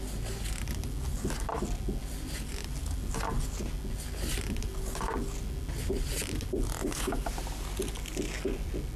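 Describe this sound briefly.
Pokémon trading cards being handled one at a time in gloved hands: irregular soft clicks and slides as each card is moved off the stack, over a steady low hum.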